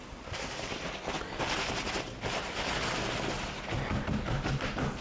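Paper towels rustling as sheets are pulled off a roll and spread out, then a run of short knocks as hands press and pat parboiled potato fries dry on paper towels on the counter.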